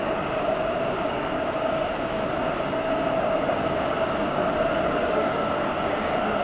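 Gwangju subway train running, heard from inside the passenger car: a steady rush of wheel and rail noise with a steady whine over it.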